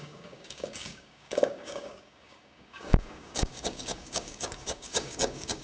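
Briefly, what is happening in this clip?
Granular bonsai substrate being scraped and worked in around a tree's roots in its pot.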